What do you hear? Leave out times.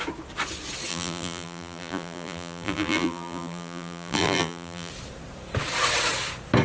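Plastic basin and wooden cutting board being handled and set down on a wooden table.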